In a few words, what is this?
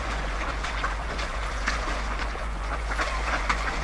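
duck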